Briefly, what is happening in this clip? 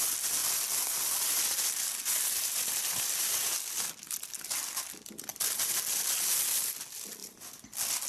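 Thin plastic parcel packaging crinkling and rustling continuously as it is handled and opened by hand.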